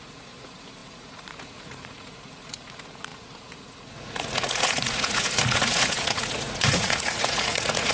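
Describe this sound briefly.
A car tyre rolling slowly over a packet of biscuits and crushing it.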